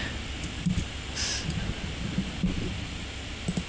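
A few faint, separate clicks of a computer mouse over quiet room tone.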